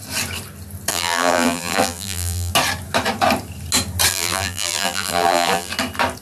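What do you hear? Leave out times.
A metal ladle stirring khichdi (rice, moong dal and vegetables in thin liquid) in an aluminium pot, with bouts of scraping and clinks against the pot's side and the liquid sloshing, over a steady low hum.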